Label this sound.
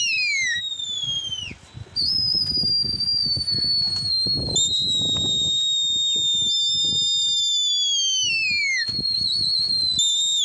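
whistle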